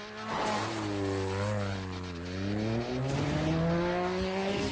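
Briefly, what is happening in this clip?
Sport motorcycle engine revving hard, its pitch climbing in long rising runs through the gears.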